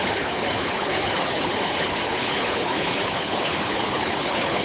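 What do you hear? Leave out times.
Freight train cars rolling past, a steady rumble and rattle of steel wheels on rails.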